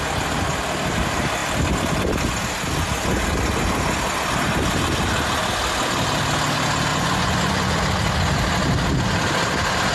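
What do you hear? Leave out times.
Cummins diesel engine of a fire pumper truck idling steadily.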